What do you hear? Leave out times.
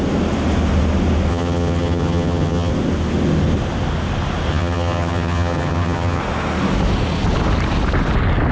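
Automatic car wash spraying water over a car.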